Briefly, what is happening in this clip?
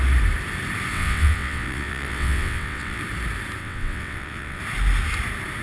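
Wind rushing over the microphone of a camera carried by a downhill skier, with low gusty buffeting, over a steady hiss of skis sliding on snow.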